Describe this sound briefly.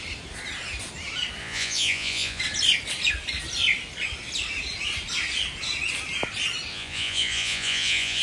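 A dense chorus of many birds chirping and calling at once, short high calls overlapping without pause.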